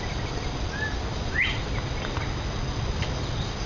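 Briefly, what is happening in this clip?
Steady low background noise of the woods.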